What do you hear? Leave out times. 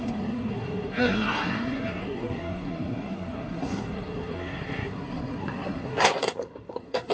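A diesel engine idling with a steady hum.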